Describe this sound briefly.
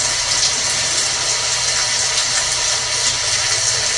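Steady rain hiss, with a few faint short ticks scattered through it.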